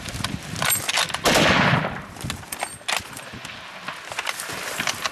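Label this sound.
rifle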